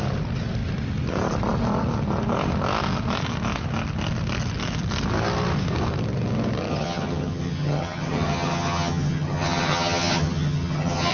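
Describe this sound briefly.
Can-Am 1000R ATV's V-twin engine revving up and down again and again under load as it churns through deep mud and water.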